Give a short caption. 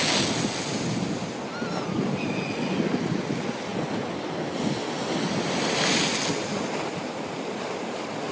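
Storm waves breaking and surging against concrete breakwaters, with wind buffeting the microphone.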